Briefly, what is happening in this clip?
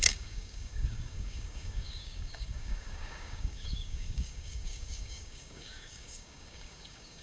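Low, uneven rumbling handling noise from gear being moved about in a kayak.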